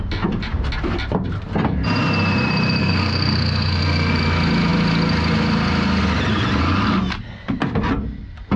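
A run of sharp knocks and metal clatter, then a cordless drill runs steadily for about five seconds, boring out a spot weld in the sheet-steel cargo floor. The drill stops abruptly near the end and a few more knocks follow.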